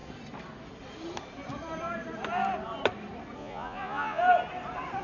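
Shouting voices, with calls that rise and fall around the middle and near the end, the loudest about four seconds in. Two sharp knocks cut in, about one and two and a half seconds in.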